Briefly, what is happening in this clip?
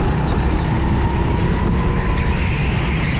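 Go-kart engine heard on board during a race, running hard throughout. Its pitch climbs and drops several times over the stretch, the engine revving up through a gear-less acceleration and falling back as it slows.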